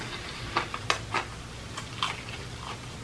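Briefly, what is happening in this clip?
A person chewing a mouthful of fried chicken close to the microphone, with wet mouth sounds and crackle, and scattered sharp clicks.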